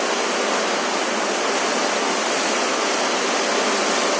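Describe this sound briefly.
Steady, even machinery noise of a municipal solid waste sorting line running, its conveyors and trommel drum screen giving an unbroken din with no separate knocks or clatters.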